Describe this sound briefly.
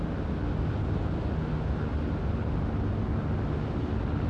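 Steady low wind rumble on the camera microphone.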